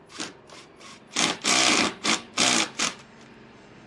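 Makita cordless impact driver driving a screw into a pine slat in a series of trigger bursts: two short taps first, then several longer bursts between about one and a half and three seconds in, after which it stops.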